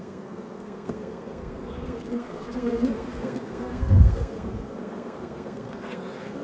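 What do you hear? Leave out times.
Honey bees from a populous colony buzzing over an opened Langstroth hive, a steady wavering drone of many wings.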